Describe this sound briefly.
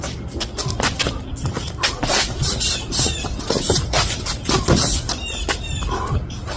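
Kickboxing sparring: irregular sharp slaps and thuds of boxing gloves and shin guards landing, with feet shuffling on paving stones.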